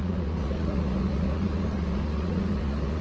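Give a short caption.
A motor running steadily with a constant low hum and drone that does not change, and faint voices murmuring underneath.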